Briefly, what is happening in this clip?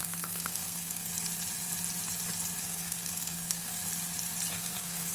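Chopped tomatoes tipped into hot oil in a nonstick wok, sizzling loudly while a spatula stirs with many small clicks and scrapes.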